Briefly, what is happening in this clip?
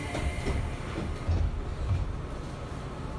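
Tobu 9050-series electric train standing at a station, heard from inside the car.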